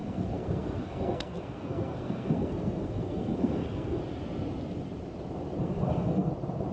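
Rolling thunder from a nearby thunderstorm: a continuous low rumble that swells twice, about halfway through and again near the end.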